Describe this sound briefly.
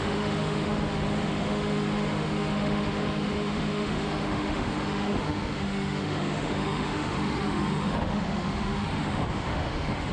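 Jet boat's engine running steadily under way at speed, with a constant rush of wind and water.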